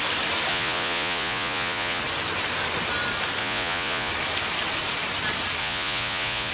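Kvaerner Fjellstrand FlyingCat 40 catamaran ferry pulling away, its engines and waterjets churning the water at the stern into a steady rushing hiss.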